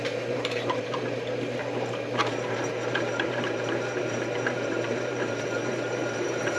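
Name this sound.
drill press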